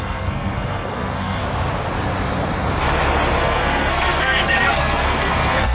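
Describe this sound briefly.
Steady road-traffic noise from a busy freeway, followed after several abrupt cuts by a steady low outdoor rumble.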